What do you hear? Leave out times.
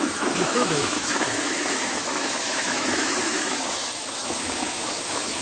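Unshelled peanuts being stirred and scrubbed in a tub of muddy water: a steady rush of water with irregular sloshing as the shells rub against each other to loosen the soil.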